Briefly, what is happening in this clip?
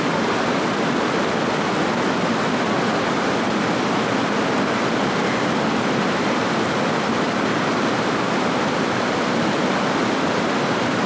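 Water pouring over a low cascade of rocks: a steady, even rush that does not change.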